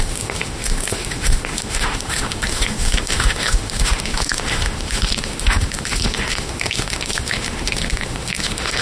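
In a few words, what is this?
cat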